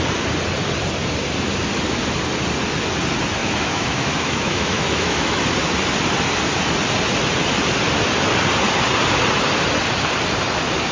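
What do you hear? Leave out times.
Small waterfall cascading over rocks into a stony stream pool.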